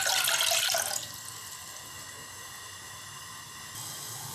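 Water poured from a glass measuring cup into a saucepan, splashing briefly for about the first second before the pour ends.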